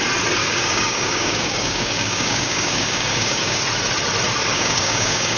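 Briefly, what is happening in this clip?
1967 Ford Mustang's S-code 390 cubic-inch big-block V8 running just after a cold start.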